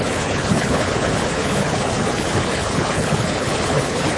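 Water gushing through the open gate paddles on both sides of a canal lock's top gate into the chamber as the lock fills: a steady rushing of falling water.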